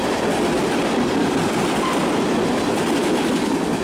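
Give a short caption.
Freight train of tank cars rolling past close by: a steady rumble of steel wheels running on the rails, with no horn.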